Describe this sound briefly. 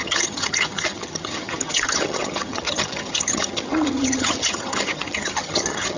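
Close-miked eating sounds: crisp bites and chewing of a fried wedge potato, with many sharp crunches throughout.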